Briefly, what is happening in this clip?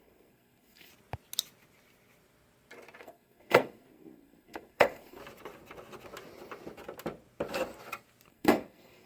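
Hand screwdriver driving screws back into a projector's plastic housing.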